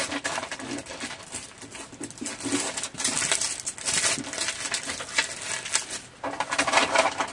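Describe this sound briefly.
Rustling and crinkling of scrapbooking supply packets being rummaged through by hand.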